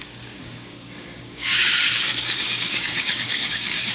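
Mullein hand-drill spindle spun back and forth between the palms in the notch of a dry willow hearth board: a fast, scratchy wood-on-wood rubbing that stops for about a second and a half near the start, then goes on steadily. The spinning is at light pressure, grinding up brown dust in the notch on the way to a friction-fire ember.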